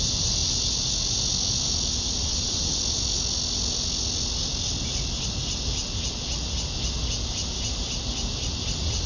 Dayuan Dist., Taoyuan City - Next to the MRT
Near the airport, traffic sound, Cicada cry, MRT train passes, The plane took off
Zoom H2n MS+XY
Taoyuan City, Taiwan, 26 July 2017